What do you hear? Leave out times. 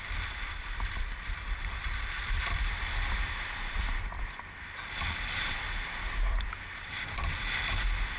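Wind rushing over a helmet-mounted camera and mountain-bike tyres rolling fast on hard-packed dirt, a continuous rumble with frequent knocks and rattles from bumps, berms and jump landings, louder surges several times.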